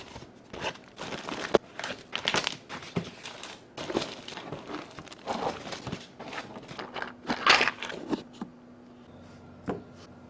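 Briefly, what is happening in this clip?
Plastic packaging bags crinkling and rustling as keyboard parts are handled, with scattered sharp clicks and knocks.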